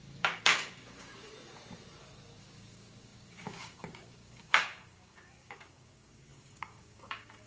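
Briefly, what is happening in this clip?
Metal tools and drill parts clinking and knocking on a work surface as they are handled.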